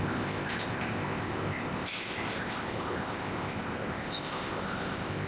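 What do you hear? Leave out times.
Steady machinery and ventilation noise on a metal fabrication shop floor.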